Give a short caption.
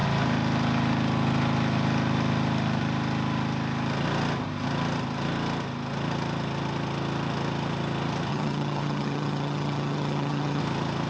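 Built Predator 224cc single-cylinder engine fires up and runs steadily on an engine dyno.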